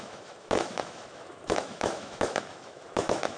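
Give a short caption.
Jorge 'Evolution' 100-shot, 20 mm firework battery firing.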